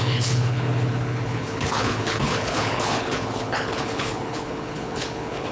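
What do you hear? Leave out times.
A gymnast's hands, feet and body thudding onto a folding foam tumbling mat.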